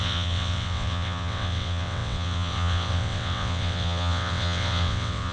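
Diesel freight locomotive engine running with a steady low drone, with an even hiss higher up.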